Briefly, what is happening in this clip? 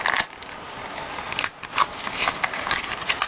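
Irregular sharp clicks and small cracking snaps of a plastic AC adapter case being pried apart along its seam with a flat screwdriver.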